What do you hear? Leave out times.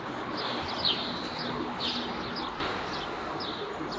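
Small birds chirping faintly in short, repeated calls.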